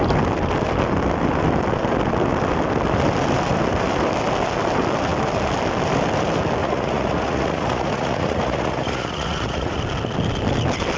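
Steady rushing wind and road noise on the microphone of a moving motorcycle, with no clear engine note.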